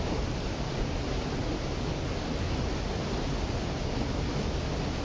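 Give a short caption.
Small stream cascading over rocks into a pool: a steady, unbroken rush of water.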